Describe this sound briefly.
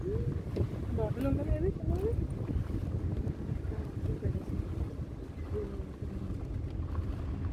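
Low rumble of a safari vehicle driving along a forest track, with wind buffeting the microphone.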